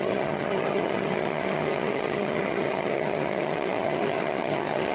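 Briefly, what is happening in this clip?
Interior running noise of an SBS Transit C751C (Alstom Metropolis) metro train on Singapore's underground North East Line, travelling at steady speed: a continuous, even rumble of wheels and motors heard from inside the car.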